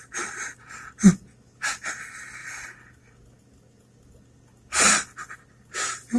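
A person's ragged, distressed breathing: a run of short gasps and breathy exhalations, a few with a brief voiced catch, then a pause of about two seconds before more gasps.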